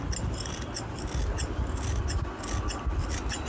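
Large steel tailor's shears making quick, faint snips through layered fabric, about three short cuts a second, as the edge is trimmed into a curve.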